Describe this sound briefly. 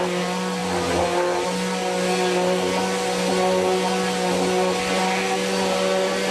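Parkside detail sander running steadily with a constant motor hum as its triangular pad rubs across a pine block.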